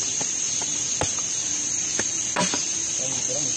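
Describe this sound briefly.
A machete chopping into spiky durian husks: about five sharp, separate knocks.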